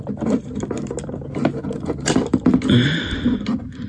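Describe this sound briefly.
Hard plastic parts of a transforming robot toy figure clicking and rattling as its joints and panels are pulled out and moved by hand.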